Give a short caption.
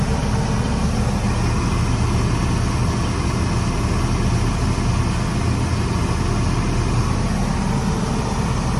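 John Deere 6600 combine running steadily under load while its unloading auger empties soybeans into a wagon, heard from inside the cab.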